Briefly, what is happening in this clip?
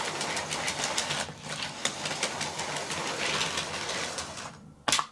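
LEGO 7740 Inter-City train's 12-volt electric motor running, with a dense rapid rattle of the plastic wheels and carriages on the grey plastic track.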